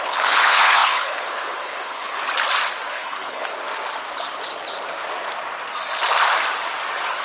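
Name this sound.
ocean waves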